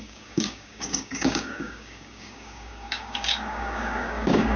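A few faint, scattered plastic clicks and taps from a small plastic Transformers Core Class action figure being turned over in the fingers, the loudest click near the end, with a low hum coming up over the last couple of seconds.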